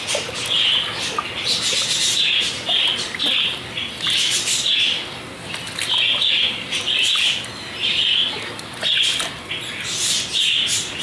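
Small birds chirping over and over, a short call about every half second, with the swish of hands rubbing bird seed in a tub of water.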